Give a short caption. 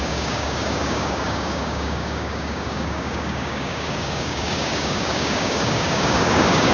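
Ocean surf breaking on the beach.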